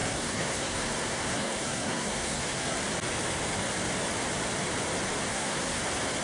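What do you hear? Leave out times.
Water pouring through the open crest gates of a dam spillway during a heavy flood release: a steady, unbroken rush.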